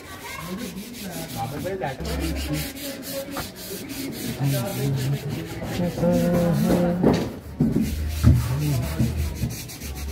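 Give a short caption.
A polish-soaked cloth rubbed by hand over wooden table surfaces, a continuous scratchy friction sound of short irregular strokes.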